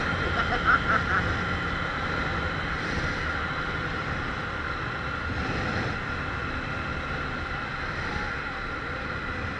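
Harley-Davidson Street 500 V-twin running steadily on the move, mixed with steady wind and road noise, as heard from a chin-mounted helmet camera.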